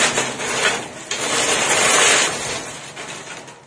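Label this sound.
handling noise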